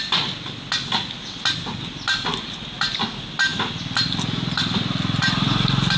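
Long-tailed macaque chewing food, a run of sharp wet mouth clicks about every half second. A low steady hum grows in underneath from about halfway in.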